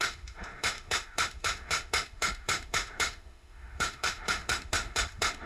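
Paintball marker fired in rapid strings of sharp pops, about six shots a second, with one short pause about three seconds in.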